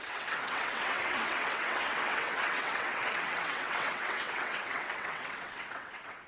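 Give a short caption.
Audience applauding.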